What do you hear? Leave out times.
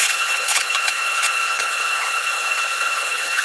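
Scattered clicks and rattles of steel parts being handled and fitted on a workbench, over a steady high-pitched hum. The sound is thin, with no low end.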